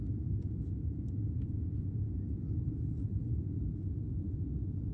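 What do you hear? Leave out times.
Steady low rumble of a jet airliner's cabin in flight: engine and airflow noise heard through the fuselage, even and unchanging.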